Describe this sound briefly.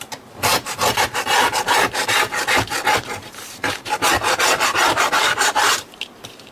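Old foam and tape being scraped out of a knitting machine's metal sponge bar with a small blade.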